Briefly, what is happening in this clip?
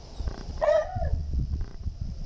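Dogs yipping and barking in short, high-pitched bursts.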